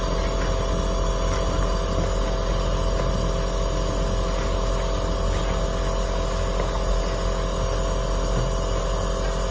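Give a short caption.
Compressor nebulizer running with a steady motor hum.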